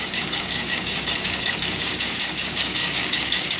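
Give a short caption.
Automatic chain link fence (diamond mesh) weaving machine running in normal automatic operation, a steady rapid mechanical clatter.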